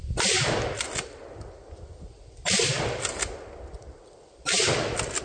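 Three shots from a Benelli pump-action shotgun, about two seconds apart. Each shot is followed within a second by two quick sharp clacks as the slide is racked back and forward to chamber the next shell.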